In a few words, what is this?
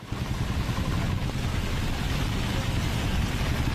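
rain and traffic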